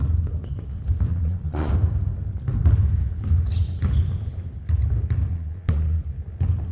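Basketballs bouncing on a gym court in irregular thuds, with short high sneaker squeaks scattered between them.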